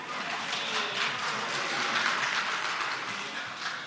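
Applause from a roomful of people, starting suddenly and easing off near the end.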